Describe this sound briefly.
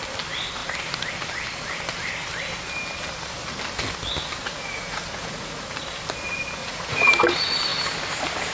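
Hands handling cord and small wooden logs.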